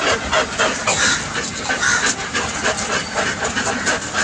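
A dog panting in quick, even breaths, about four or five a second.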